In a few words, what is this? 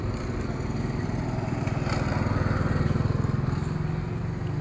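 vehicle engine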